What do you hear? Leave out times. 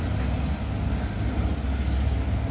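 Light road traffic, a motorcycle and a pickup truck, crossing the bridge over a steady low rumble.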